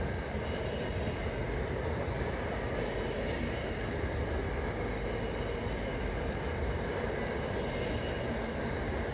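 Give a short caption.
Freight train wagons rolling past close by: a steady rumble of steel wheels on rail, with faint high-pitched squealing tones above it.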